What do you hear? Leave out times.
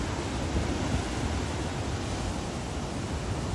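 Ocean surf breaking and washing over a rocky shore.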